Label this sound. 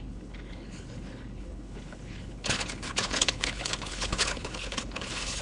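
food wrapper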